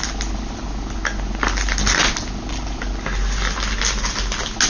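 Knife blade scratching and slitting the plastic shrink-wrap on a CD jewel case, with scattered sharp clicks and light crinkling of the film. The sharpest click comes about two seconds in, and two more come near the end.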